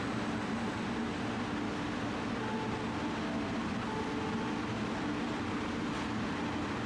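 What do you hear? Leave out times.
Light-rail train running into an underground station.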